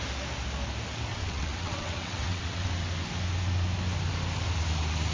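Steady rain hiss on a wet street, with a car driving by on the wet road; its low engine and tyre rumble grows louder from about two seconds in.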